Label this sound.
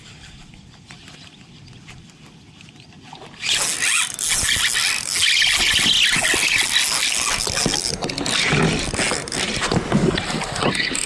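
fishing reel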